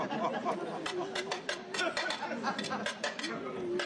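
A metal utensil tapping and scraping in a frying pan of eggs on a stove, many quick irregular clinks, over a woman's voice humming a wavering tune.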